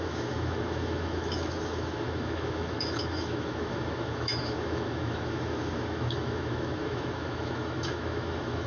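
A metal spoon clinking against a dish a few separate times while eating, the sharpest clink about four and a half seconds in, over a steady low hum.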